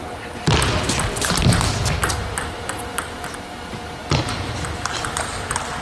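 Table tennis ball clicking off bat and table in a short point, with two loud thuds about a second apart, then faint light ticks of the ball.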